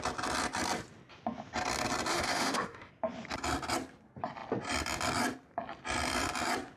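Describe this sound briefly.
Hand carving gouge cutting shavings from a spruce violin top.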